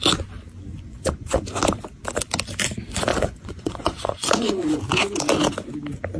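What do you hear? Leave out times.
Irregular clicks, crackles and crinkles of a small box and its packaging being handled as an item is pushed into it by hand.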